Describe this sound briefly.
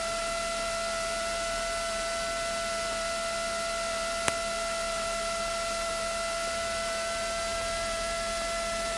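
Steady electrical hum and whine with a constant hiss, heard on the cockpit's intercom audio feed rather than the engine itself.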